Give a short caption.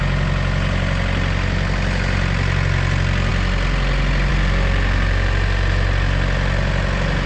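Backhoe loader's diesel engine running steadily as the machine drives with a pallet load on its front forks.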